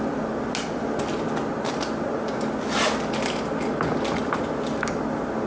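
Steady background hiss under a handful of scattered light clicks and taps, with a short rustle about two and a half seconds in. These are the small desk-handling sounds of someone settling in at a laptop to start typing.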